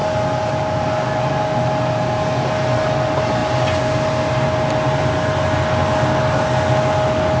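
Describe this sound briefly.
Steady drone of the steamboat's deck machinery running, a constant whine over a low hum, like ventilation fans.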